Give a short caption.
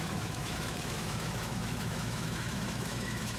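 Tractor's diesel engine running steadily.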